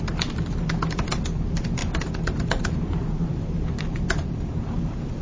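Typing on a computer keyboard: a quick run of keystrokes for about three seconds, then a few more keystrokes a little after three and a half seconds in, over a low steady background hum.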